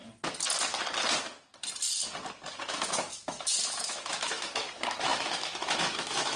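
Stiff clear plastic packaging tray crackling and rattling as plastic toy train track pieces are worked out of it and clatter against each other, in a dense run of clicks.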